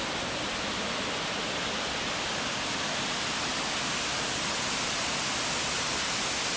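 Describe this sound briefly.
Waterfall with a heavy flow pouring about 20 metres into a rock pool, heard close to the plunge: a steady, loud rushing roar of falling water.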